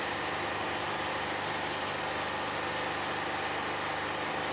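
Steady, unchanging engine drone with a faint constant hum running under it.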